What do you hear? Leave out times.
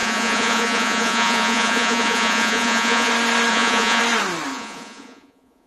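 Electric mixer grinder motor running at full speed, a steady whining hum over a rushing noise. It is switched on and off in a repeating pattern.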